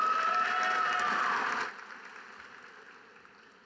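Audience clapping with one long held cheer over it, strong for about two seconds and then dying away.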